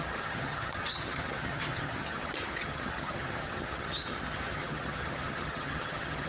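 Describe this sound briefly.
Steady high-pitched chorus of insects in outdoor ambience.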